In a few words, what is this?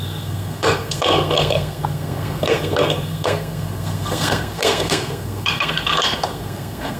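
toy bricks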